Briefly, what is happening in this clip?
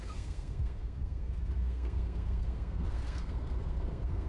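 Airliner cabin noise in an Airbus A350 on final approach: a steady low rumble of engines and airflow.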